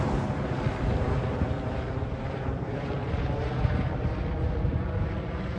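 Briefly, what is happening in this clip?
Light single-rotor helicopter flying low overhead, its rotor chopping steadily.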